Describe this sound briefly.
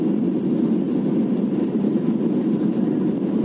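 Steady cabin roar of an Airbus A320-family jet airliner in flight, heard from a window seat: engine and airflow noise, with a faint steady whine above it.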